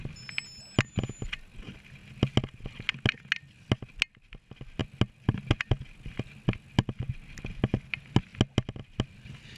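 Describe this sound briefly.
Mountain bike ridden fast over rough trail: a dense, irregular run of sharp knocks and clicks from the bike rattling over the bumps, over steady tyre and wind noise.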